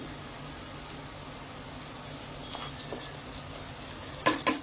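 Sliced onions sizzling gently in hot oil in a pressure cooker as ginger-garlic paste is added. Near the end comes a quick run of sharp clicks and scrapes as a spoon works the paste into the pot.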